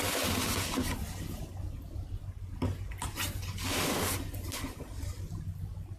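Wooden carving block being shifted and turned on the workbench: two scraping swishes, the second about three and a half seconds in, with a few light knocks of wood and knife between them, over a steady low hum.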